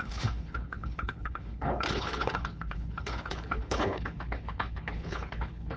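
Grey plastic model-kit sprue handled and set down on a table, with a run of light plastic clicks and taps as the parts knock against the table and each other.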